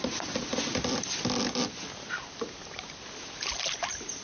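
Water splashing as a smallmouth bass is lowered over the side of a metal boat and released, with sharp knocks against the hull. The louder splashes come about one and a half seconds in and again near the end.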